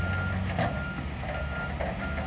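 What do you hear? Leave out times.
Heavy dump truck's diesel engine running.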